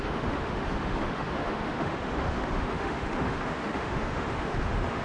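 Heavy rain pouring steadily, an even hiss with no break.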